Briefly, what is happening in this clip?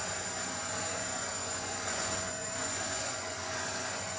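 Cylinder vacuum cleaner running steadily, a loud whooshing suction with a high motor whine.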